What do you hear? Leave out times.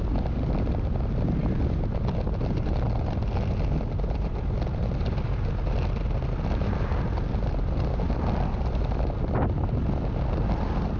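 Steady low wind rumble buffeting a GoPro camera's microphone while moving along a road.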